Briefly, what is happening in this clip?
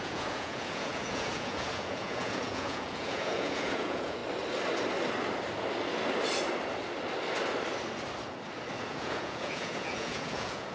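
A DB class 185 electric locomotive draws level and passes fast.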